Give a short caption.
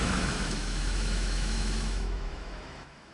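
Car driving up and coming to a stop.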